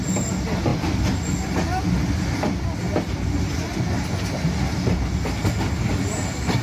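Passenger train running, heard from inside a coach: a steady rumble and clatter of wheels on the track with scattered clicks.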